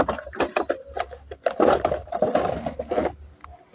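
Clear plastic packaging insert crackling and clicking as hands work it out of a toy car box, in irregular bursts that are loudest about two seconds in.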